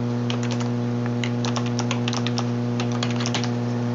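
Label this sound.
keyboard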